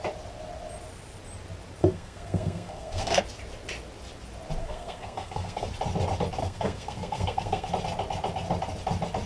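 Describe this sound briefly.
Gel coat being stirred with a stick in a plastic cup.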